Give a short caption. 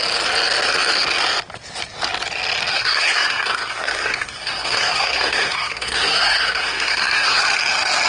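Small plastic toy dump truck pushed by hand over dirt and stones, its wheels and plastic gears making a steady whirring, clicking rattle.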